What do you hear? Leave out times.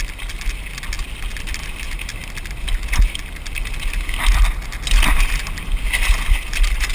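Mountain bike riding along a gravel dirt road: tyre noise and the bike rattling over the bumps.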